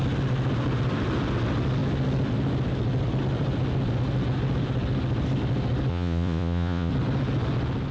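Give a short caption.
KTM LC4 single-cylinder four-stroke supermoto engine, ridden on track.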